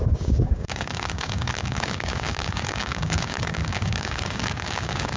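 Raindrops pattering irregularly on tent fabric, starting about half a second in after a few low thumps.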